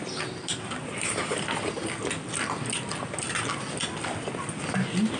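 Chewing and lip smacking, close to the microphone, as rice and side dishes are eaten by hand: many small irregular mouth clicks, with a brief voice sound about five seconds in.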